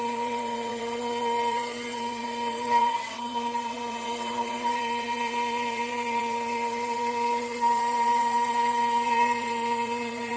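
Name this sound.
CNC router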